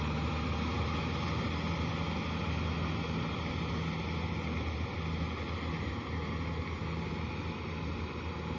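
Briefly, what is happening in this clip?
Kubota M6040 SU tractor's diesel engine running steadily under load as it tills a flooded rice paddy, its tyres and implement churning through the mud. The sound fades as the tractor moves away.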